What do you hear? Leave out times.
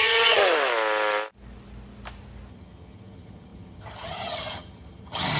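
Frontier OS27 portable bandsaw sawmill's engine running while sawing, its speed dropping and rising again several times.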